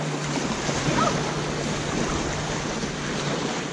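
Steady wind noise on the microphone over small lake waves washing onto the shore.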